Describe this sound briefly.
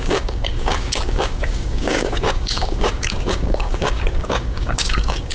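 Close-miked eating sounds: crisp green vegetable stalks crunched and chewed with many quick sharp crunches, the bites and mouth sounds of a mukbang.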